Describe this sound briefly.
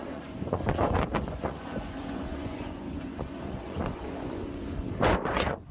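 Helicopter flying overhead with its rotor and turbine running steadily.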